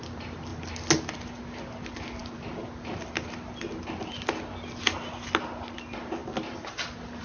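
Blue painter's tape being peeled off the plastic Tour-Pak shell by hand: faint crinkling with a handful of sharp little clicks scattered through, over a faint steady hum.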